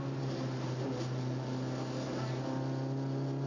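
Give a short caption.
Group A Nissan Micra rally car's engine heard from inside the cabin.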